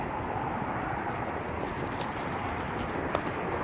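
Footsteps of a person walking on pavement over a steady noise on the microphone, with one sharper tap a little over three seconds in.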